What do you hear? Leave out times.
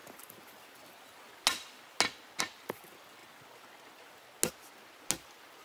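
Stone hammer striking an iron bar in hand forging: sharp, irregular blows, some in quick twos and threes, with pauses between, and a brief metallic ring after some strikes.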